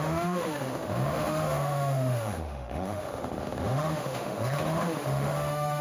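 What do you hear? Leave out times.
Echo CS-345 two-stroke chainsaw cutting into a wooden stump, its engine speed rising and sagging over and over as the chain is eased into the wood, with steadier stretches in between. It bogs down under load, which the owner puts down to the carburetor's high-speed mixture being set slightly too lean.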